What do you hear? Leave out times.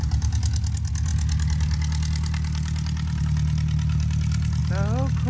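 Small single-engine high-wing airplane's piston engine and propeller running.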